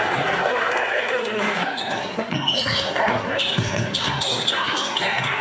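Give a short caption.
Basketball being dribbled on a gym's hardwood court, with players and coaches calling out in the echoing gym.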